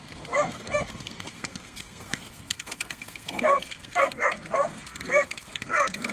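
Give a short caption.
Whippets barking in bursts of short, quick play barks while they tussle.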